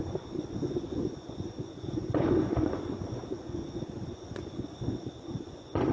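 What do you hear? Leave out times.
Aerial firework shells bursting.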